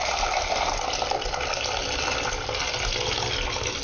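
Hot curdled milk being poured from a pan into a sieve: a steady splashing pour of liquid as the whey is strained off the curds.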